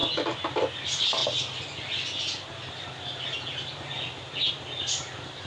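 Water and soaked dal boiling in an open aluminium pressure cooker on a gas burner: irregular bubbling and crackling over a steady low hum.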